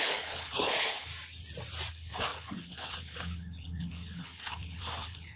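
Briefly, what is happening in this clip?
Small plastic rake dragging through dry leaf litter, crunching in repeated short, irregular strokes.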